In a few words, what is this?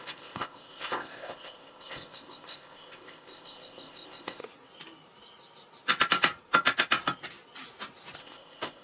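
trowel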